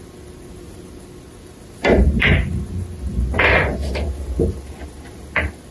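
Pool shot: about one and a half seconds in, the cue tip clicks on the cue ball and the cue ball clacks into the object ball, followed by a low rumble of balls rolling on the cloth and a ball dropping into the side pocket. Near the end a single sharp click as the cue ball bumps into another ball a little too hard.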